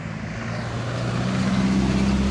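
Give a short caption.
Road traffic on a steep uphill bend: trucks, a bus, a motorbike and cars driving past one after another, each passing swelling up and fading away.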